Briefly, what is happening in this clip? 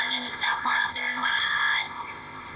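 A person talking in three short stretches, with a steady rushing hiss underneath and in the pauses.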